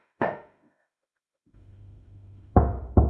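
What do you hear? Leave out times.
Footsteps: about fifteen quick, sharp steps.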